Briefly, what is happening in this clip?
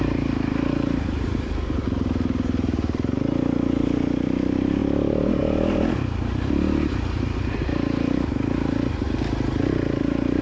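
Dirt bike engine running under way at part throttle, its note rising and falling as the throttle is worked.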